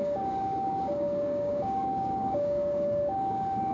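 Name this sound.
level crossing alarm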